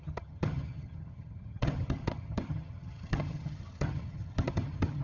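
Fireworks display: aerial shells bursting in a rapid, irregular series of a dozen or more bangs and cracks, with low rumbling between them. There is a short lull about a second in, then the bursts come thick near the end.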